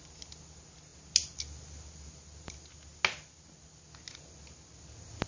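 Small hard plastic clicks and taps as nylon RC transmission gears are handled by hand: a sharp click about a second in, another about three seconds in, and a quick cluster near the end, over a low steady hum.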